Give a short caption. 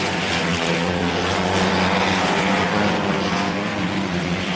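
A pack of racing motorcycles passing at speed, many engine notes overlapping and swelling and fading as groups go by, their pitch sliding as each bike passes.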